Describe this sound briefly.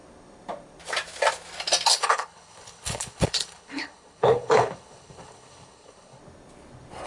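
Kitchen handling sounds. Glass and plastic containers and lids clink and knock against a counter, and leftover berry smoothie is poured from the blender jug into a lidded container.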